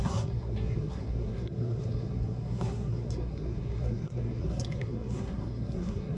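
Flour being poured from a plastic measuring cup into a glass mixing bowl, with soft shuffling and a few faint clicks of the cup against the bowl, over a steady low hum.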